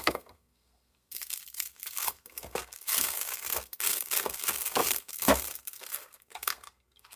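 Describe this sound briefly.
Plastic packaging crinkling and rustling in irregular bursts as frozen-food items are handled and sorted, with a few sharper knocks of containers being set down.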